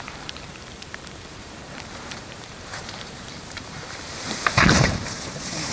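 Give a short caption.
Mostly quiet outdoor snow scene with faint scattered crackles.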